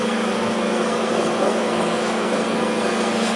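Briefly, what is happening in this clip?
A steady machine hum at one low pitch.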